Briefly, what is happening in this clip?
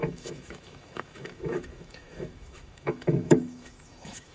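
Metal clinks and knocks of a tractor PTO driveshaft being handled and slid onto a finish mower's gearbox input shaft, ending with the click of the yoke's locking collar seating.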